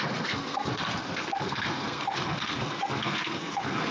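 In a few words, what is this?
water gushing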